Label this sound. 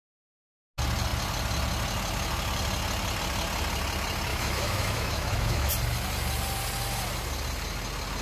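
truck engine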